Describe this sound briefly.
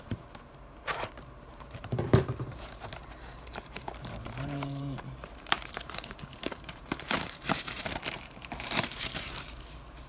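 Trading-card blaster boxes being opened by hand: plastic wrap crinkling and cardboard tearing in irregular bursts, with light taps as the foil packs are pulled out and stacked.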